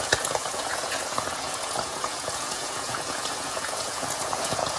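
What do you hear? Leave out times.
Chunks of raw pork butt frying in hot lard: a steady, dense sizzle and crackle of bubbling fat.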